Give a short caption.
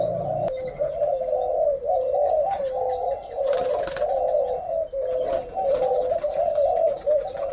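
A chorus of spotted doves cooing at once, their coos overlapping without a break, with faint, quick high chirping running underneath.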